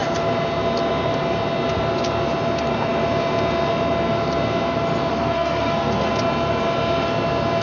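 Steady engine drone of a ship under way, with a few faint clicks.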